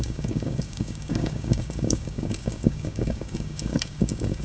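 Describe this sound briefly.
Wood logs burning in a fireplace: irregular sharp crackles and pops over a steady low rush of flame.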